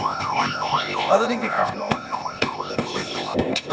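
A siren wailing in a fast up-and-down yelp, about three sweeps a second, which cuts off about three and a half seconds in. Knife knocks on a wooden chopping block are heard alongside it.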